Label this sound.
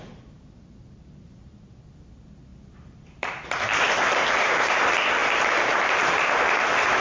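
audience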